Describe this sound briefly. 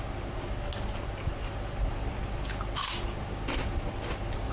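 Crisp fried cracker being bitten and chewed by hand-fed mouthfuls: four loud crunches spread through the stretch, with softer chewing clicks and crackles between them.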